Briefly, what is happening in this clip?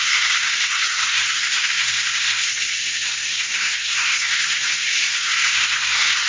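Heavy rain falling steadily, a dense hiss of rain on grass and leaves.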